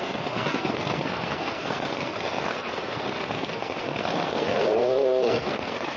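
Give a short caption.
Wind rushing and crackling on the microphone of a moving motorcycle, over road noise.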